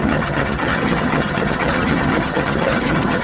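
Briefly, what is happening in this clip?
John Deere 1 1/2 hp Type E single-cylinder hit-and-miss engine running.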